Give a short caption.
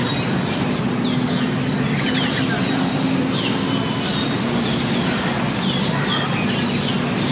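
Outdoor park ambience: birds chirping in short, scattered calls over a steady low background hum and a constant high-pitched hiss.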